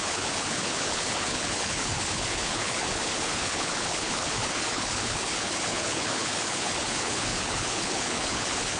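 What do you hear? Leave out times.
Waterfall pouring down a rock face into a rocky stream: a steady rush of falling water.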